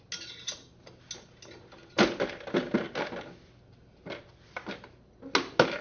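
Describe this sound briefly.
Black plastic shroud of a Honda lawn mower being worked loose and lifted off the deck by hand.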